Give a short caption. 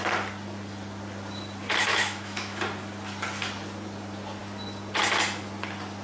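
Papers and pens handled at a desk: a handful of short rustles and clicks over a steady low electrical hum.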